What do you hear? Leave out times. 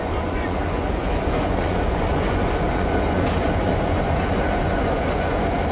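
Freight train led by a BNSF GP39E diesel locomotive passing close by.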